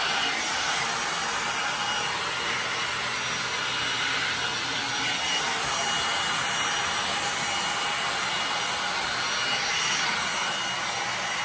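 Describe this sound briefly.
IKOTE hot-air dryer brush running at a steady level, a constant rush of blown air with a faint high whine from its motor.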